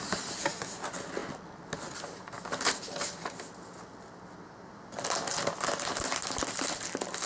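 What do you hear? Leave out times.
Plastic packaging bags crinkling in several bursts as they are handled, with quieter rustles and a few sharp taps in the pauses between.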